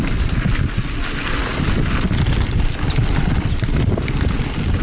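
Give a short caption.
Mountain bike descending a rough dirt trail, heard from a handlebar-mounted camera: steady wind buffeting on the microphone and tyre rumble over dirt and stones, with the bike rattling in many sharp clicks and knocks over the bumps.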